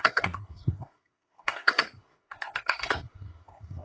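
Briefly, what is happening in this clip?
Typing on a computer keyboard in quick bursts of keystrokes with short pauses between them.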